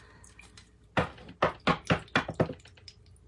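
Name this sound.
tarot cards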